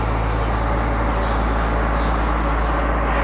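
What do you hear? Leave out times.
Steady low mechanical hum under a wash of background noise.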